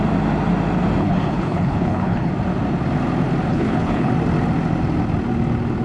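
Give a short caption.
JCB 3DX backhoe loader's diesel engine running steadily under load while the front loader bucket pushes and levels soil.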